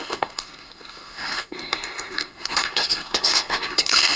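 Crinkling and crackling of a white mailing envelope being handled and squeezed by hand, in irregular bursts with the loudest crackle about four seconds in.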